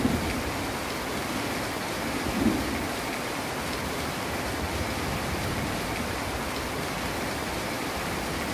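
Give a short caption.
Heavy tropical rain falling steadily, with low rumbles of thunder rolling in several times.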